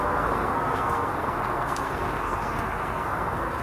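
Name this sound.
birds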